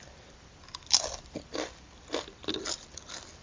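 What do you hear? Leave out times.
A person chewing and biting crunchy food, with irregular sharp crunches and softer mouth sounds between them.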